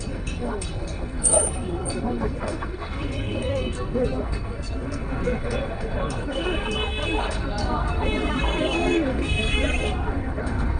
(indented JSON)
{
  "title": "Fangbang Road, Shanghai - at the intersection",
  "date": "2013-12-03 13:39:00",
  "description": "The crowd gathered at the intersection of voice conversations, Traffic Sound, Binaural recording, Zoom H6+ Soundman OKM II",
  "latitude": "31.22",
  "longitude": "121.48",
  "altitude": "14",
  "timezone": "Asia/Shanghai"
}